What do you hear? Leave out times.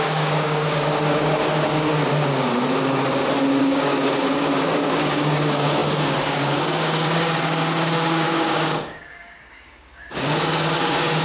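Electric motor and gearing of a G-scale model tram running, a steady whine.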